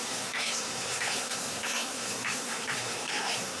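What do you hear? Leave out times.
A metal cooking utensil clinking and scraping against a frying pan while ingredients are stirred and sautéed, in irregular sharp clinks over a steady low hum.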